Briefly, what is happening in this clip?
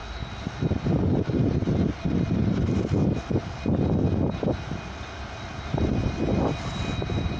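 Diesel locomotive approaching slowly at the head of a passenger train, its high whine slowly falling in pitch over a low engine hum that steadies as it comes alongside.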